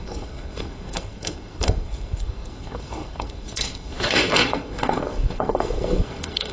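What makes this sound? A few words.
metal parts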